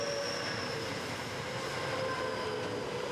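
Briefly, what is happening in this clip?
JR West commuter electric trains.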